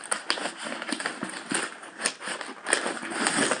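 Hands rummaging in a backpack, papers rustling and crinkling as homework sheets are pulled out, in an irregular run of scrapes and small clicks.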